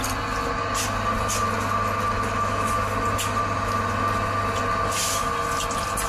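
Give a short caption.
Wet clay squishing under a potter's hands as a pot is thrown on a spinning potter's wheel, with scattered short wet squelches. A steady hum runs underneath.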